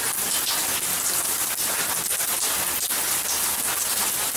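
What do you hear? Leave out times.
Recording of steady rain falling, a constant hiss dotted with many small drop ticks.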